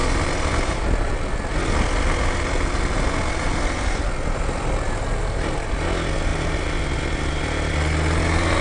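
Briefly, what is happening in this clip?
Motorcycle engine accelerating, its revs rising and dropping back several times as it goes through the gears, under heavy wind noise on the microphone.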